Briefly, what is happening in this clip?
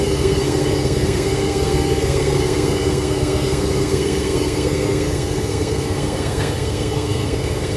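Vacuum pump of an oil press's vacuum oil filter switching on and running with a steady electric hum and a constant tone; it starts suddenly as the filter system is turned on.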